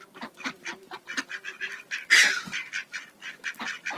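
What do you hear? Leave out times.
Mallard ducks quacking: a run of short, rapid calls.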